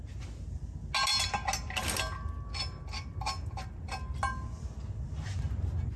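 Metal clinking from the flex plate and its bolts being started onto the crankshaft. A quick cluster of clinks about a second in is followed by a few single clicks, and some of them leave a short metallic ring.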